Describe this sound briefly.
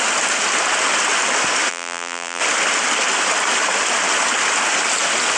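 Shallow river running over stones, a steady even rush of water.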